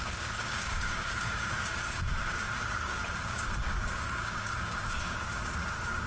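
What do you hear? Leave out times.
Egg whites sizzling steadily in hot butter in a frying pan, the hiss starting as soon as they hit the pan.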